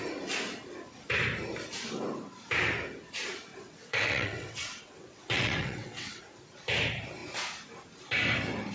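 Bare foot thumping down on the floor at a steady pace, about one every second and a half, each thump with a short echo and lighter taps in between, as a knee-raise exercise is repeated.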